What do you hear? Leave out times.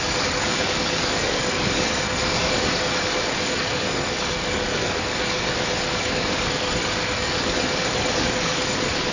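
Electric motor and propeller of a radio-controlled model plane running steadily, heard from its onboard camera: a steady whine over a rush of air noise.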